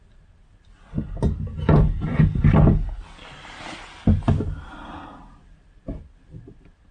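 Wooden workpieces being handled and set down on a wooden workbench: a run of hard wooden knocks, loudest about one and a half and two and a half seconds in, then some rustling and a few lighter knocks.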